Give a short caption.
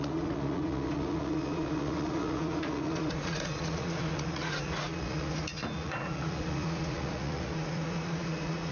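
Steady low machine hum from a pizza truck's conveyor oven and fans, with sharp knocks and clanks as a metal pizza pan and tongs are handled and a rocker pizza cutter chops down through the crust onto the cutting board.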